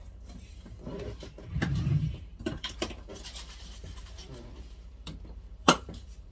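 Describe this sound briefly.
Scattered light clicks and knocks of small objects being handled and set down.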